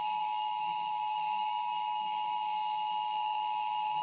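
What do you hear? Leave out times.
Emergency Alert System attention signal.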